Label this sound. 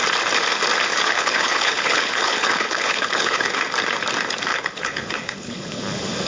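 applause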